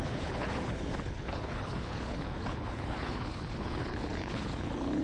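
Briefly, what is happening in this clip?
Dirt bike engine running hard on an off-road course, rising and falling with the throttle.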